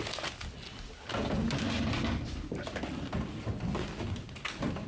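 Classroom bustle as pupils pack up: repeated knocks and thuds of bags, books and chairs, shuffling footsteps and rustling papers, with some low chatter.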